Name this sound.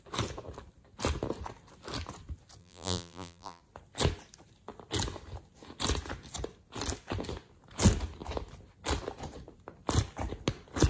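clay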